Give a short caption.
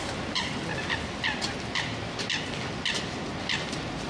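Birds calling.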